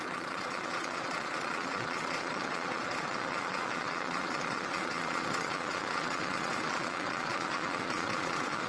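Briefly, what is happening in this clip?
WESTbahn Stadler KISS double-deck electric multiple unit approaching the station, a steady running noise that grows slowly louder as it nears.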